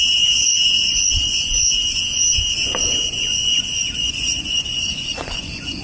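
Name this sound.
cicada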